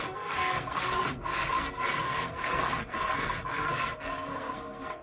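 Combination (zebra) roller blind being lowered by pulling its cord hand over hand: about ten short rubbing strokes, two a second, stopping about five seconds in.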